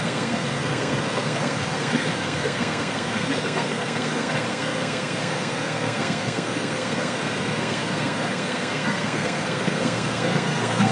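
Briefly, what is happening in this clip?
Steady background noise with a faint hum, unchanging throughout, with no distinct events.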